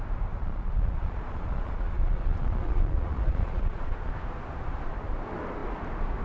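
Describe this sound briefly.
Bombardier CRJ700-series regional jet on final approach with its landing gear down: steady jet engine noise over a deep rumble.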